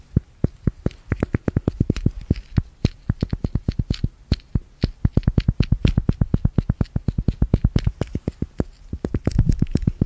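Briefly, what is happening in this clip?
Lid of a small round container clicked open and shut close to the microphone.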